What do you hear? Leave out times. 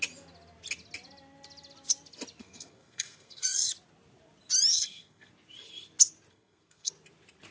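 Sunbird (sogon) calling.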